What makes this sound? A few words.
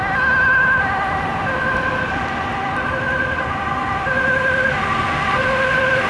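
ambulance siren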